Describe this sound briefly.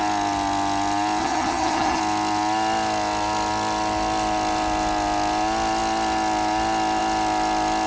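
Small two-stroke engine of a knapsack power spray pump running at a steady speed, the pitch wavering only slightly, as water sprays over the machine. It keeps running while doused, which shows the engine is sealed against water.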